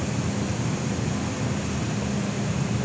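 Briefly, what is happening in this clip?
Steady machinery drone inside the C-17A's cargo hold: an even rushing noise over a constant low hum, with no change in pitch or level.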